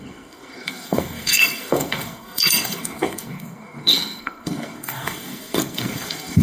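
Footsteps over rubble and broken ceramic tiles: irregular knocks and crunches, with shards clinking and ringing briefly, the loudest clink a little under two and a half seconds in.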